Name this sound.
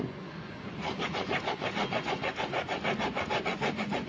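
metal file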